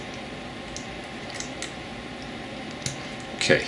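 A few faint, scattered small clicks of an Allen key and fingers working the set screws of a Desert Eagle pistol's rear sight to loosen it.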